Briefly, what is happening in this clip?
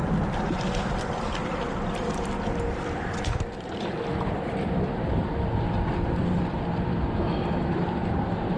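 Steady wind rushing on the microphone over small waves washing against shore rocks, with a few short bursts of a spinning reel being wound as a hooked fish is reeled in.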